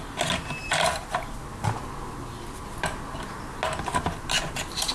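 C-cell batteries and plastic casing clicking and knocking as the batteries are fitted into the battery compartment of a Davis Vantage Vue weather station console: a string of irregular light knocks.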